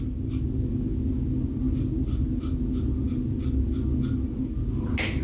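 Pearl Flexi adjustable safety razor with a Kai blade scraping through lathered stubble: a run of short, faint scratching strokes, a few a second, with one louder stroke near the end.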